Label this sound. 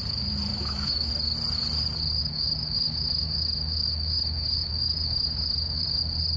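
cricket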